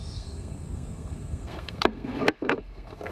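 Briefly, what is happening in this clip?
Camp gear handled on a wooden table.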